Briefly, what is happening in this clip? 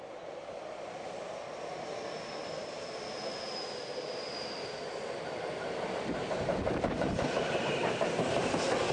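Tobu 9000 series electric train running through a station at speed. Its noise builds as it approaches.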